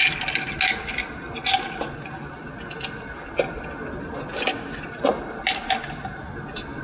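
Metal parts clinking and tapping as a throttle body and its spacer plate are handled and set against the supercharger's intake, a cluster of clatters near the start and scattered sharp taps after.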